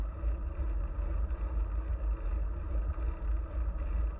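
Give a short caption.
Steady, loud low rumble of wind buffeting and road noise on a GoPro Hero4 riding on a moving fixed-gear bicycle, with no break or change.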